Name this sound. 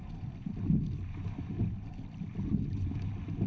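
rowing boat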